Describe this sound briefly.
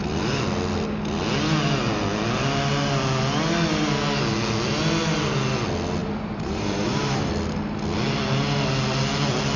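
Chainsaw revving up and down as it cuts into a tree trunk, over the steady hum of an idling excavator engine.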